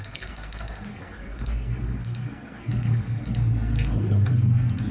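Computer keyboard and mouse clicks, faint: a quick run of about ten clicks a second for the first second, then scattered single and paired clicks.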